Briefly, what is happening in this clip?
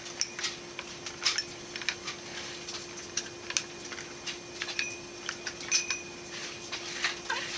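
Glass wine glasses clinking and tapping as they are slid by their bases into a wooden wine rack and knocked against the wood, many short sharp clicks, some ringing briefly. A faint steady hum runs underneath.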